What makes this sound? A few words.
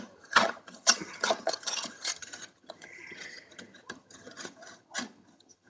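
engine parts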